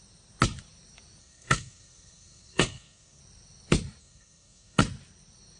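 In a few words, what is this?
chopping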